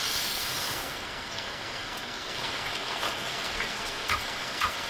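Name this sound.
mortar and pestle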